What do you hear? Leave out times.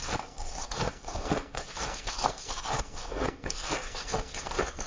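Close-miked crunching of frosty ice chunks being bitten and chewed: a dense, continuous run of crisp crackles and scrapes.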